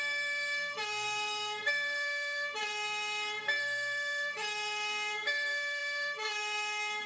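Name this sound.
fire truck siren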